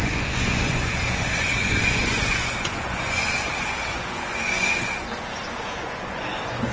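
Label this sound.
bicycle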